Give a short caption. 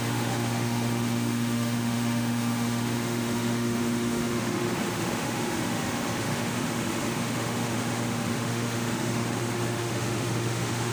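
Corn mill machinery running: motors and sifters give a loud, steady drone with a low hum.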